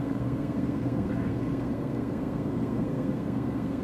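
Steady low hum of a fan, made of several level pitched tones under an even hiss: the room tone of the lecture room.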